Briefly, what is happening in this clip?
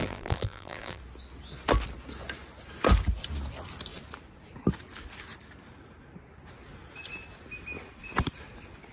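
Wooden baton striking the spine of a Fallkniven S1 knife, batoning the blade through a log: about a dozen sharp knocks at irregular intervals.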